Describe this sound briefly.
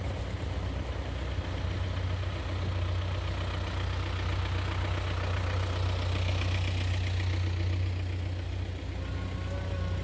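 Vintage farm tractors driving slowly past one after another, their engines running with a low, steady beat that grows louder as each one comes close.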